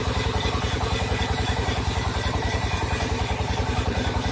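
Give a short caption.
Sawmill band saw and its drive running steadily, a loud even drone with a fast low pulsing throughout.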